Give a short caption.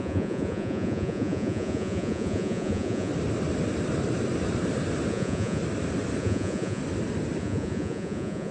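Steady, loud roar of ocean surf breaking on a sandy beach, with a couple of faint clicks.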